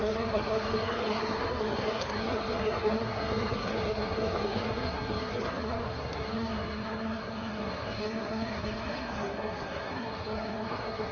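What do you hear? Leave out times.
2TE116 diesel locomotive's 16-cylinder 5D49 engines droning steadily under heavy load while shoving a freight train uphill.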